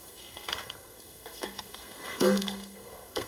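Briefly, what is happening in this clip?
Small plastic clicks of LEGO parts as the LEGO AUG gun is handled.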